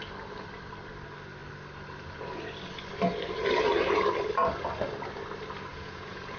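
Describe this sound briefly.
Wooden spoon stirring mutton frying down in oil in an aluminium pot.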